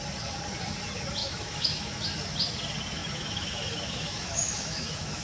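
Small birds calling among trees over a steady hiss of insects. There is a run of four short chirps from about a second in, then a buzzy trill, with a low steady rumble underneath.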